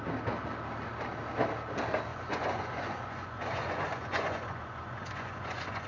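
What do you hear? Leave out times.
Tractor rolling over down a bank: a run of crunching, cracking impacts as the cab and body tumble and hit the ground, over a steady low drone.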